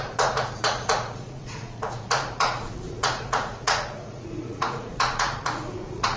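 Chalk tapping and scraping on a chalkboard as numbers and symbols are written: a string of short, sharp taps, about three a second, with a brief pause about three and a half seconds in.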